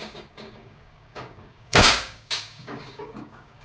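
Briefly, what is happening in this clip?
Umarex Beretta PX4 Storm CO2 air pistol firing steel BBs: three sharp shots.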